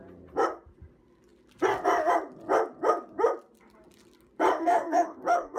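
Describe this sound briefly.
Siberian husky barking: a couple of single barks.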